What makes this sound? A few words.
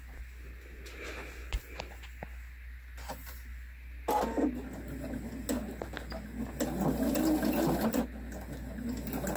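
sewing machine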